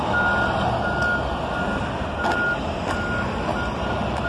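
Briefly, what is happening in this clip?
Vehicle backup alarm beeping steadily, a single high tone repeating at even intervals over a low vehicle rumble. A few sharp knocks and handling clicks are heard.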